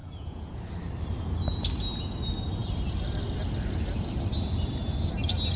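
Outdoor ambience fading in from silence: birds chirping and a steady high insect trill over a low background rumble. The chirps grow busier toward the end.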